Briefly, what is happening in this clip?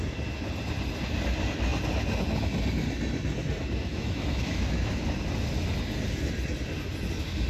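Freight cars of a long mixed manifest train rolling past at speed: a steady rumble of steel wheels on rail, with clickety-clack over the rail joints and a faint high ring from the wheels.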